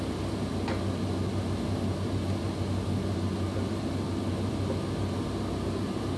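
A steady low mechanical hum, with two light knocks as a wooden spatula stirs a pot of stew, about a second in and near the end.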